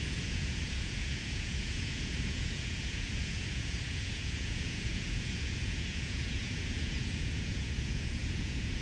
Ham Wall Nature Reserve
600,000 Starlings taking off after sunrise